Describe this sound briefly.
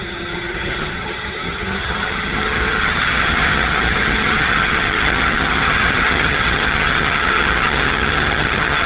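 Snowmobile engine running as the sled travels along the trail.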